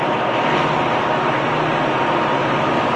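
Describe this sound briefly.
Three EMD SD40-2-type diesel locomotives, each with a turbocharged 16-cylinder 645 engine, working at full throttle up a grade. The engine drone grows steadily louder as the train approaches.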